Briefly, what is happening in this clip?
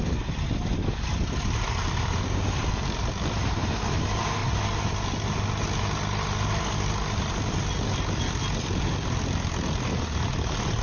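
Diesel engines of a John Deere tractor and blue Sonalika and Swaraj tractors running hard together, hauling a heavily loaded sugarcane trailer; loud and steady.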